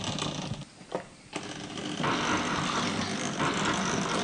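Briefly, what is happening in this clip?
DC-powered O gauge model crane tank locomotive running along the track.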